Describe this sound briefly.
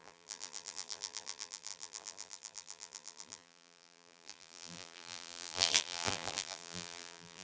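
Handling noise of camera and light-stand gear.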